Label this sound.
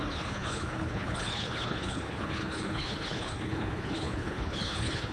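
bird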